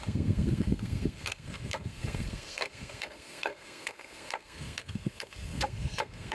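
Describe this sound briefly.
A large knife chopping and trimming dry bamboo poles.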